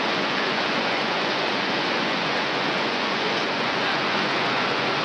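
Steady, even rushing noise with no distinct events, as of city traffic, wind or tape hiss on an old camcorder recording.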